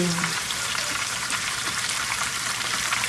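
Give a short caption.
Pieces of boneless chicken breast frying in hot oil in a pan: a steady sizzle with scattered small crackles.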